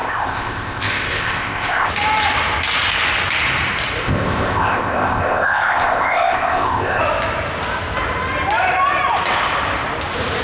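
Ice hockey rink during play: sharp knocks of sticks and puck against the boards and ice, with distant shouting voices from players and spectators rising and falling, over the hall's steady background noise.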